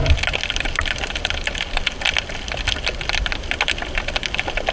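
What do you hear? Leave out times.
Underwater crackle: a dense, irregular patter of small clicks.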